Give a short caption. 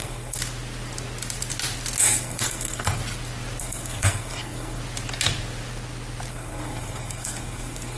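Scattered small sharp clicks and scrapes as a metal pick is worked between the damaged touchscreen glass of an iPad 4 and its aluminium frame, prying the glass loose.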